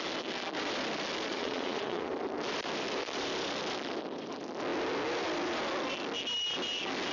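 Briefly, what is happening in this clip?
A line of motorcycles riding slowly past close by, many engines running loud together.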